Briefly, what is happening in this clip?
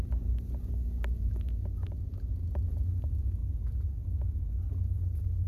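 A vehicle's engine running at low speed while it drives slowly, a steady low rumble with a faint hum, with many small ticks and crackles from the tyres on the rough road surface.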